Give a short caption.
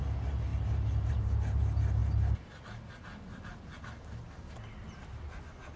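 Rubbing and scraping on the wooden rocking chair as old finish softened by Citristrip stripping gel is worked off, in short repeated strokes.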